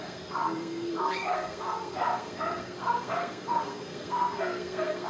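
Dogs barking repeatedly, about two barks a second.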